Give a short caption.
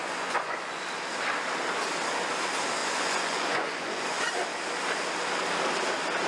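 Demolition excavators at work: diesel engines running under a continuous clatter and grinding of concrete rubble being crushed and falling.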